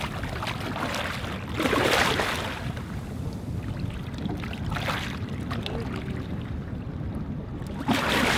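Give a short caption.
A large tarpon held by the lip beside a boat thrashing in the water, giving several splashes.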